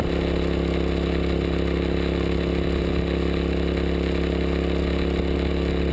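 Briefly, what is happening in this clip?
Suzuki SV1000S 90-degree V-twin engine under way at motorway speed, with wind and road noise.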